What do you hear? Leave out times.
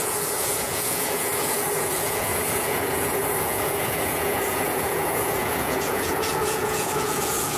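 Miami Metrorail Budd rapid transit train running.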